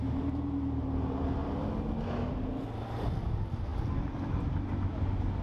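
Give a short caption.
Ferrari 488 Pista's twin-turbo V8 running at low revs as the car pulls slowly away, a steady low engine note over a rumble.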